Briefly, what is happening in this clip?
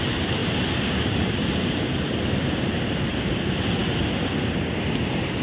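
Floodwater rushing through a reservoir's open spillway gates, a steady noise of churning water.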